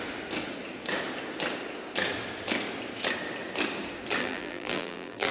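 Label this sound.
marching footsteps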